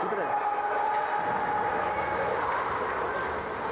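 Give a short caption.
Hockey spectators in the rink shouting and cheering, several voices overlapping.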